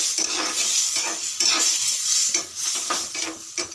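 A metal ladle stirring and scraping thick mutton gravy in a kadai, irregular scrapes and clinks over a steady sizzle. The gravy is being cooked down to thicken.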